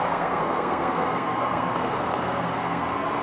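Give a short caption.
Kubota tractor's diesel engine running steadily while skidding logs, slowly growing quieter as it pulls away.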